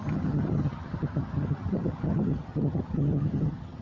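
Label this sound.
wind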